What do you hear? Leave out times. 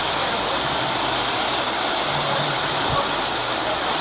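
Several pyrotechnic spark fountains (gerbs) hissing steadily in one long, even rush.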